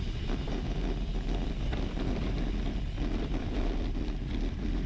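Steady rumble of a mountain bike being ridden on a trail, with wind buffeting the microphone.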